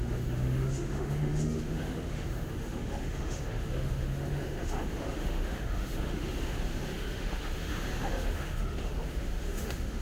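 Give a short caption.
Busy city street ambience: a crowd of people talking over the steady noise of traffic.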